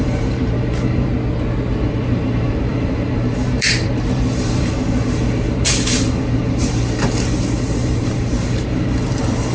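Steady low hum with a sharp click about four seconds in and a softer click about two seconds later, from handling craft tools and artificial flower stems.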